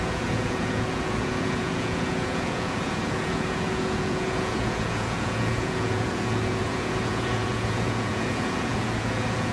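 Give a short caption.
Hitachi Zaxis 350LC excavator's diesel engine and hydraulics running steadily under load as the telescopic arm works.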